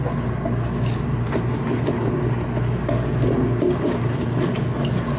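Silicone pastry brush dabbing oil onto samosa pastry and the oiled basket of an air fryer: soft wet squishes and a few light taps, the sharpest about three and a half seconds in, over a steady low hum.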